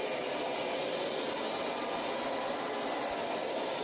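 Steady, even background hiss with nothing else standing out.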